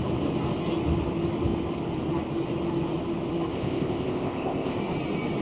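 Inside the passenger cabin of an Auckland AM class electric train moving through the station: a steady traction-motor hum over the rumble of wheels on the rails.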